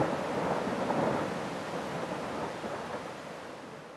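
Kilauea's west-vent lava fountain: a steady, noisy rumble and rush of lava spattering up from the vent, fading out over the last couple of seconds.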